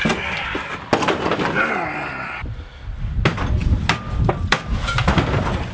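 Wooden panelling and cabinetry in a camper interior being pried and torn loose: repeated knocks, bangs and cracks of wood, with scraping and dragging underneath.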